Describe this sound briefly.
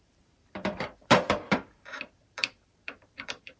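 Precision screwdriver working small screws out of the metal miner housing: irregular light clicks and scrapes of the bit in the screw heads, with a few louder knocks as the parts are handled.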